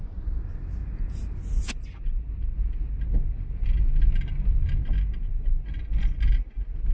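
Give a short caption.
Car driving on the road: a steady low rumble of road and engine noise.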